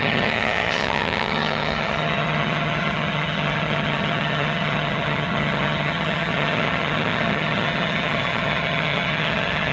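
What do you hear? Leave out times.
Toro Dingo compact tracked utility loader's engine running steadily as the machine is driven with a bucket of gravel.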